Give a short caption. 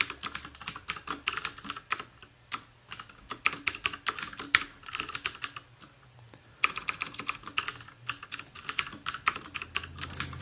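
Typing on a computer keyboard.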